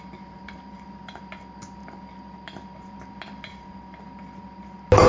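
A spoon clinking faintly and irregularly against a stainless steel bowl while dry flour and spices are stirred together, over a faint steady hum.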